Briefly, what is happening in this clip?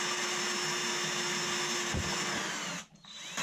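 Cordless drill running steadily, its bit boring into a copper pipe held in a drill-guide stand.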